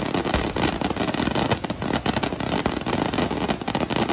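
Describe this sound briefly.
Aerial fireworks shells going off in a rapid, near-continuous barrage of bangs and crackles.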